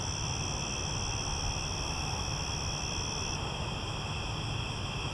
The Centrum, Austin, TX, USA - frogs in creek
Frogs croaking in a creek at night. Recorded with a Tascam DR40.